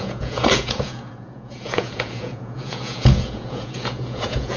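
Cardboard packaging handled by hand: rustling and scraping as a figure's box is opened and the plain inner cardboard box is slid out, with a few sharp clicks and one louder knock about three seconds in.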